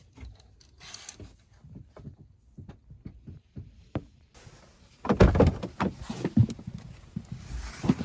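A door being handled: scattered clicks and knocks, then a run of louder thumps and bangs from about halfway through.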